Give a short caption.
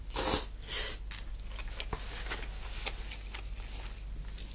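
Noodles slurped and chewed from a bowl.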